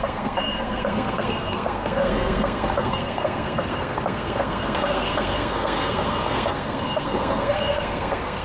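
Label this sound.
reversing alarm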